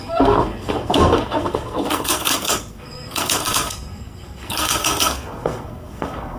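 Manual typewriter being typed on in three short bursts of rapid key strikes, after a dull thump about a second in.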